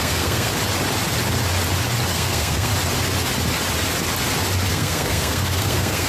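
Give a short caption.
Steady rain falling on floodwater and the surrounding street, an even hiss with a low rumble beneath it.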